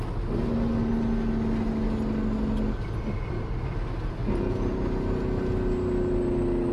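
Semi truck's diesel engine drone and road noise heard inside the cab while cruising on the highway. A steady engine hum drops away a little past halfway and comes back about a second and a half later at a higher pitch.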